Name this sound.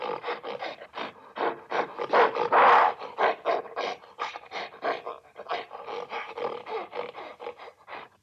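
gorilla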